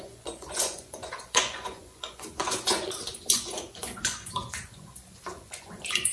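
Water splashing and sloshing in a plastic tub as a baby monkey paddles and plays with a rubber ball: irregular small splashes.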